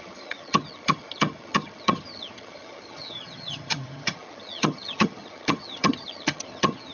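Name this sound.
chopping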